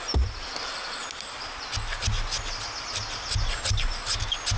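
A single sharp knock, then a knife's back edge scraped repeatedly down a ferrocerium rod, about two to three strikes a second, each a short rasp with a dull thud, throwing sparks onto fatwood shavings. The knife is not throwing sparks well.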